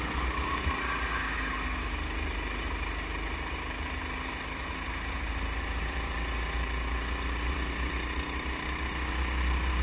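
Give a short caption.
Go-kart's small engine running under throttle round the track, its pitch rising and falling through the corners, with heavy low wind rumble on the microphone.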